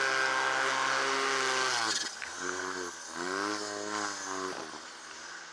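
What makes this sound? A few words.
snowmobile engine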